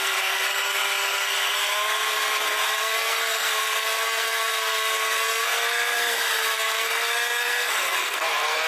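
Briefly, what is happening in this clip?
Fiat 500's air-cooled two-cylinder engine heard from inside the cabin while driving, its sound sped up with time-lapse footage so that the revs rise and fall quickly.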